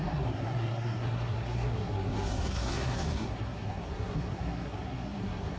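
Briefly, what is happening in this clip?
Scania K230UB bus's five-cylinder diesel engine running under way, heard from inside the passenger cabin.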